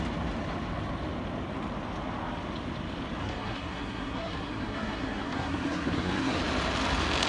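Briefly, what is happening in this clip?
Automatic tunnel car wash heard from inside the car riding through it.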